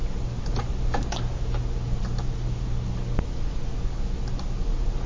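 Computer mouse clicking while working through a software menu: several short, sharp clicks, some in quick pairs, over a steady low hum.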